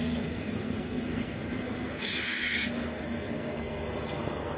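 Compressed air hissing from a stopped train's air system in two short bursts, each about half a second: one right at the start and one about two seconds in. A steady low rumble runs underneath.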